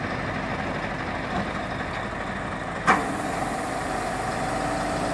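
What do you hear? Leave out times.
Scania tipper truck's diesel engine idling steadily, with a few sharp knocks over it.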